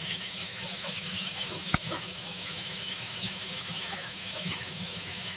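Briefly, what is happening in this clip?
Chunks of papaya, potato and green banana sizzling in hot mustard oil in a metal kadai, a steady hiss.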